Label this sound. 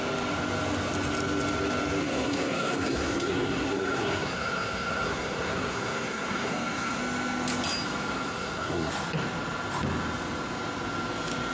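trimming machine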